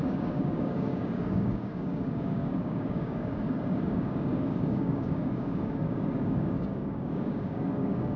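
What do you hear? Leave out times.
Cabin noise of a Kia EV6 electric car driving at road speed: a steady rumble of tyres on the road and wind, with faint thin whining tones that drift slowly in pitch.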